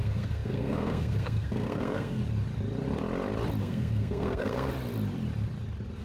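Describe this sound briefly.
Honda XR 250 Tornado single-cylinder four-stroke engine running on the stand. It idles.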